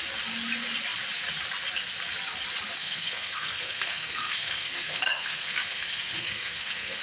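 Chicken pieces frying in shallow hot oil in a wok, a steady sizzle, with one sharp click about five seconds in.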